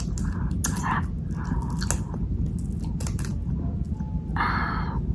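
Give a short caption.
Close-up chewing and biting of spicy garlic butter shrimp, with irregular crunches and mouth clicks.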